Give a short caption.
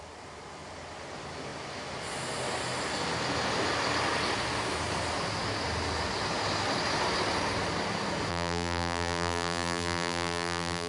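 GWR Class 166 Turbo diesel multiple unit passing close by: underfloor diesel engines running and wheels rumbling over the rail joints.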